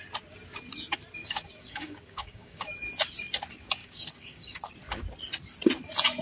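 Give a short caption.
A calf suckling at a goat's udder.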